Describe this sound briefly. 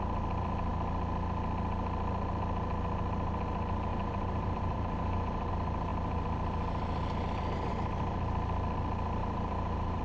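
Chevrolet Cruze 2.0 four-cylinder turbodiesel idling steadily through a modified exhaust (DPF, sports catalytic converter and full aftermarket exhaust system), with a deep, even drone.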